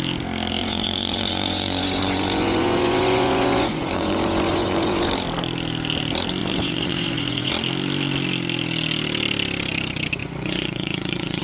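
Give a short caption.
Lifan 125cc pit bike's single-cylinder four-stroke engine revving under way, its pitch climbing and dropping repeatedly as the throttle and gears change.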